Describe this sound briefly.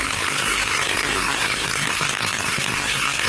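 DeWalt 20V MAX XR cordless impact wrench hammering continuously in reverse on a long lag bolt driven into a log, a steady rapid rattle of impacts. The bolt is not backing out.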